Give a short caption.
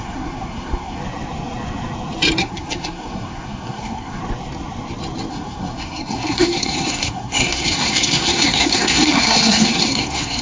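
Wood lathe spinning a large maple disc, with a few light clicks.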